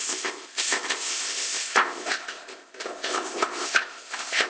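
Plastic shopping bag rustling and crinkling as a hand digs through it inside a metal ammo can, with small hard items clicking and clinking against each other.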